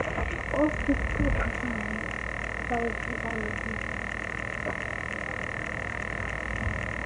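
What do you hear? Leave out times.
A steady, high-pitched animal chorus from outdoors, unbroken throughout, under a few soft spoken words.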